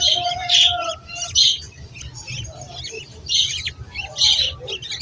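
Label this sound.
parrot chick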